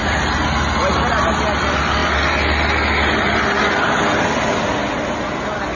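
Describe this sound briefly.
A short click.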